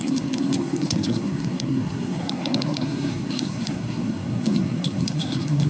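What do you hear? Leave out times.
Scattered small metallic clicks and clinks.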